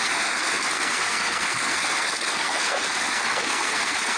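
Steady rush of flowing water, with a few small splashes as a hooked ugui (Japanese dace) is worked into a landing net at the surface.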